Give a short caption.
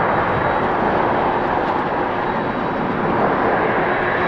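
Jet engines of a Japan Airlines Boeing 787-9 rolling out after landing.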